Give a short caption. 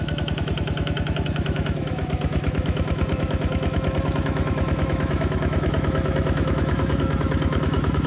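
Two-wheel walking tractor's single-cylinder diesel engine running steadily in a fast, even chug while pulling a plow through wet soil.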